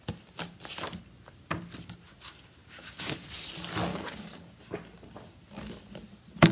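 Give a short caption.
Hardcover picture book being handled and its pages turned.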